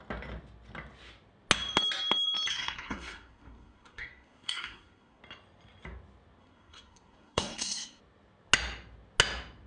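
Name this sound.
hammer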